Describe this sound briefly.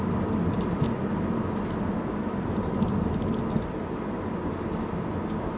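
Steady road and engine noise of a car driving, heard from inside the cabin.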